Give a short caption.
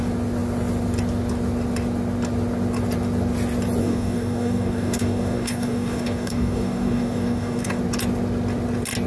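Scattered light clicks and taps from hand work around the engine's oil pump and pickup-tube bolt, over a steady low hum.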